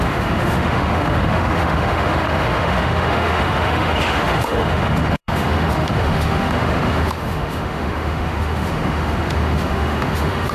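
Steady outdoor background rumble like distant traffic, with a few sharp pops of a tennis racket striking the ball, one a little before the middle and one near the end. The sound cuts out for an instant about halfway through.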